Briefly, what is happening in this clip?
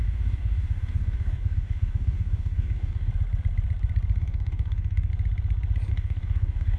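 2014 Triumph Thruxton 900's air-cooled parallel-twin engine idling steadily at about 1,000 rpm.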